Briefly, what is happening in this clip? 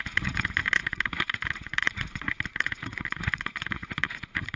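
Mountain bike riding fast down a rough dirt trail: wind rushing over the action camera's microphone, mixed with the rumble and rattle of the tyres and bike over bumpy ground, surging unevenly throughout.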